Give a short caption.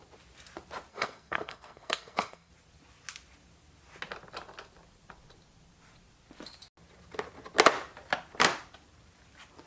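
Scattered plastic clicks and knocks from hands working the rear fender and taillight assembly of a Honda CRF450RL loose.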